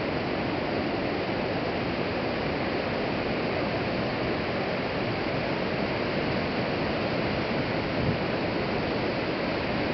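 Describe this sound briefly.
Steady rush of a river in flood, brown water pouring over a falls.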